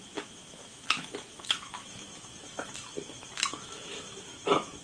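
Close-up mouth sounds of eating sauce-covered chicken feet: quiet, irregular wet clicks and smacks of chewing and biting, two or three a second, the loudest about a second in and near the end.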